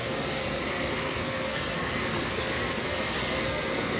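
Steady outdoor background noise with a faint steady hum, heard through a phone's microphone.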